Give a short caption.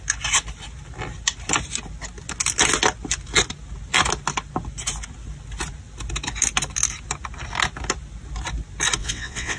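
Origami paper crinkling and rustling under the fingers as a folded flap is gently opened and turned inside out, a faint run of irregular small crackles and rustles.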